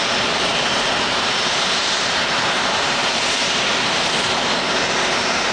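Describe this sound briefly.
Boeing 737-500 jet running on the ground.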